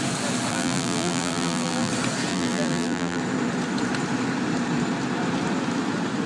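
Eyewitness phone recording at a large building fire: a steady rushing noise from the blaze, with onlookers' voices underneath.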